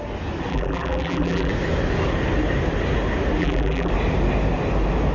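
Diesel locomotives pulling a train into the platform, passing close by: the engines and wheels make a steady low rumble that grows louder about a second in as the locomotives come alongside.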